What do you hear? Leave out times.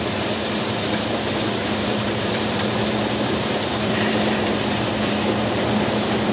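A 2 HP dal mill running steadily as it splits toor (pigeon peas) into dal: a constant motor hum near 200 Hz under an even rushing noise of the grain passing through the rollers and out of the chute.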